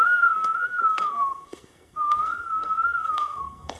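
A person whistling two short phrases of a carefree tune, each under two seconds, the pitch wavering gently and dipping at the end of each phrase, with a few light footsteps on a hard floor.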